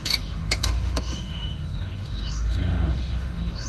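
Metal ladle clinking against the cooking pot four times in the first second or so, over a low steady rumble from the boiling pot. A bird chirps repeatedly in the background, about two short chirps a second.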